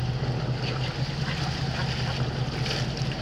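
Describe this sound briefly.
Boat engine running with a steady low hum, with wind on the microphone and water splashing as a hooked giant trevally thrashes at the boat side.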